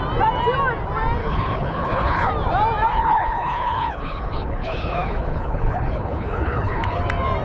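Several girls' voices shouting and calling out across a lacrosse field, overlapping and indistinct, with one call held for about a second midway. A steady low rumble runs underneath.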